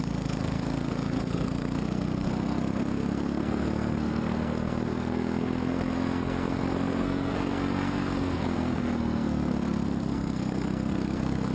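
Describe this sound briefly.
Briggs & Stratton LO206 single-cylinder four-stroke kart engine at racing speed.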